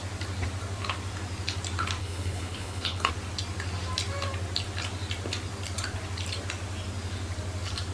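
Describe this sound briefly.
Close-up eating sounds of rice and mutton curry eaten by hand: scattered short wet clicks and smacks of chewing.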